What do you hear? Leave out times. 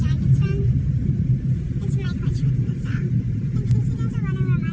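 Steady low rumble of a car's cabin while riding, with a voice speaking over it at times.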